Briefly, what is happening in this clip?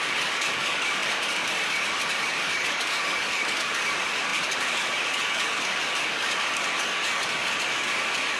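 Many power looms running at once in a weaving shed: a loud, steady, dense mechanical clatter of rapid beats that never lets up.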